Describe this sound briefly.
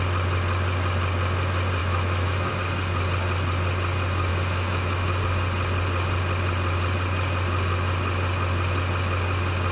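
An engine idling steadily.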